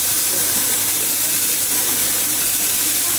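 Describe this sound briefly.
Automatic laser welding machine welding a pillow plate heat exchanger seam: a steady high hiss with a low, even hum underneath.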